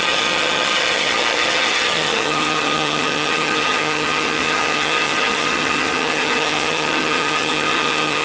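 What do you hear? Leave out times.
Small airplane in flight, heard from a phone taped to the outside of the airframe: a loud, steady engine and propeller drone under heavy rushing wind.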